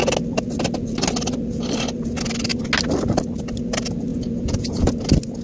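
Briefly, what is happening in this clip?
Pencil lead scratching on paper, sped up into a dense run of quick scratches and ticks, with a few louder clicks and taps scattered through and a steady low hum underneath.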